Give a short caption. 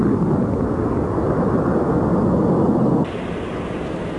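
Jet aircraft flying past: a steady, low, noisy engine rumble.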